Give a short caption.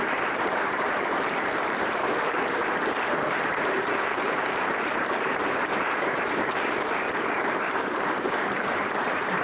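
Steady applause from a group of people clapping their hands, a dense run of overlapping claps that holds level throughout.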